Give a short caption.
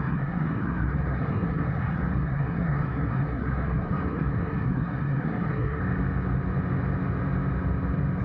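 ICP Bingo ultralight's engine and propeller droning steadily in cruise flight, heard from inside the cockpit. The pitch and level hold even throughout.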